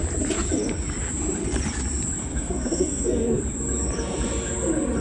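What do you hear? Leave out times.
Domestic pigeons cooing softly, a few low wavering coos.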